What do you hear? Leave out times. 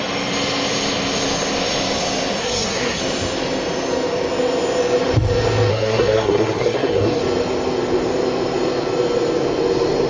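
Twin turbofan engines of a Cessna Citation Sovereign business jet at takeoff power: a steady, high jet whine over a rushing roar through the takeoff roll.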